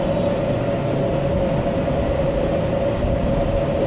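Steady mechanical room hum with one held tone.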